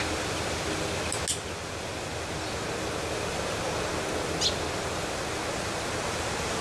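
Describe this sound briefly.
Steady, even hiss of outdoor background noise, broken by a few short sharp clicks.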